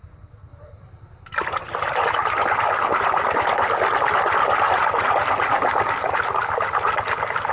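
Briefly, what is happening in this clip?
Hands swishing and splashing soapy water in a plastic basin while scrubbing a toy.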